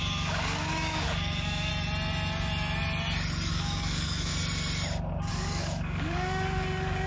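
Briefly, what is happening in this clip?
Huina radio-controlled model excavator working.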